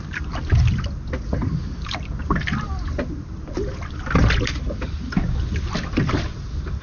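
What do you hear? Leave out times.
Water sloshing and slapping against a small boat's hull.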